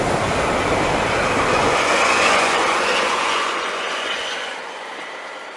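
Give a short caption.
Diesel snowplow locomotive running through deep snow on the track, its engine and the rush of thrown snow blended into one steady rumble. It swells as it passes close.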